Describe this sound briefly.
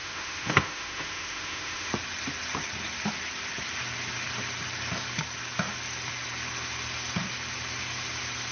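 Shrimp sizzling steadily in a hot frying pan, broken by scattered sharp clicks and taps of a silicone spatula and metal tongs against the pan and a glass bowl as the shrimp are lifted out.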